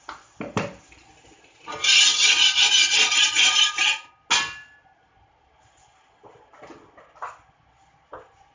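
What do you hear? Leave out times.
Slotted metal spatula knocking and scraping in an empty metal wok.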